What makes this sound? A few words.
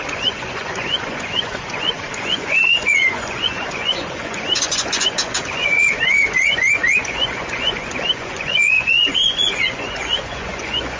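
birds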